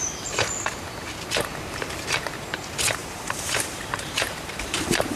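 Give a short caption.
A fixed-blade knife shaving a split wooden branch.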